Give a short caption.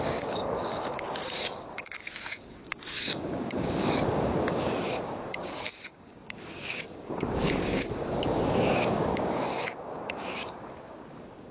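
A serrated knife sawing and scraping through bait on a beach stone, giving many short scrapes and sharp ticks of the blade against the rock.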